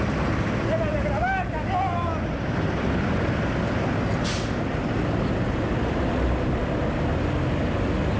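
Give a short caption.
Heavy military vehicles running past on a city street, a steady low engine rumble.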